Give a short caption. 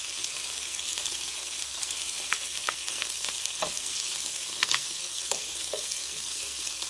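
A few light clicks.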